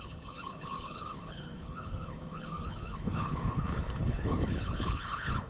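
Penn spinning reel being cranked steadily, its gears giving a wavering whine, while a hooked mangrove snapper is wound in. The whine stops just before the end. Wind rumble on the microphone grows louder about halfway through.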